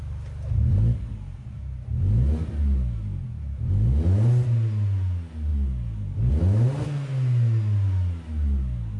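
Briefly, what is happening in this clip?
Mini Cooper Convertible engine breathing through an aftermarket sports exhaust, heard from inside the cabin.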